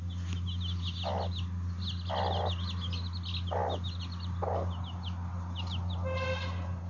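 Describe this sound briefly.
A brood of chicks peeping rapidly and almost without pause.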